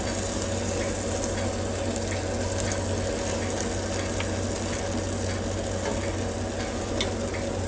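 Hot pork tenderloin sizzling quietly in the open, just-cooked Ninja Foodi pot as barbecue sauce is brushed on: a steady, even hiss with a few light ticks.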